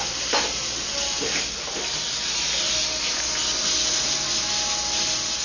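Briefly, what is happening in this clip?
Steady hiss of dental water spray and suction keeping the surgical site wet, with a few light clicks of metal microsurgical instruments.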